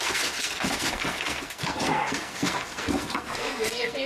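Great Dane puppies romping and scuffling, with a busy run of irregular scratches and rustles as they move over newspaper on the floor, and a short whine about halfway through.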